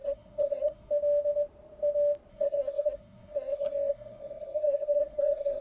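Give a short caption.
Morse code received on an Icom IC-7600 transceiver in CW mode through its narrow 50 Hz filter, heard as a single clean mid-pitched tone.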